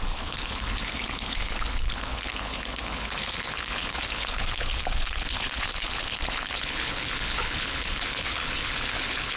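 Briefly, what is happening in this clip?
Food sizzling in a frying pan while being stirred, with scattered clicks and taps of a utensil against the pan.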